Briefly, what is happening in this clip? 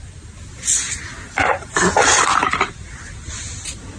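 Tarot cards being handled and flipped: soft paper-on-paper swishes and sliding with quick sharp snaps, in two short spells, faint overall.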